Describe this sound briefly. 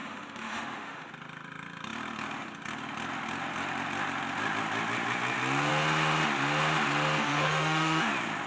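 Stihl FS 110 string trimmer engine running shortly after a cold start.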